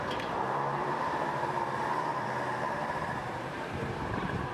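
A motor running steadily with a continuous hum, most like a nearby vehicle engine.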